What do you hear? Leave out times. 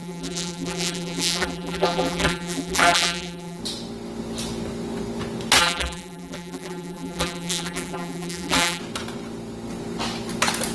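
Plastic snap-clips of a laptop's keyboard top case clicking and snapping loose as it is pried up and lifted off, with handling rattle of the plastic.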